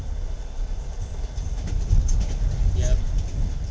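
Passenger railway carriage running on the rails, a continuous low rumble heard from inside the compartment. It grows louder about halfway through as the carriage shakes.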